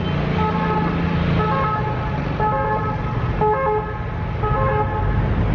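Ambulance siren sounding a two-tone call, its steady tones stepping back and forth between a lower and a higher pitch, over the hum of street traffic.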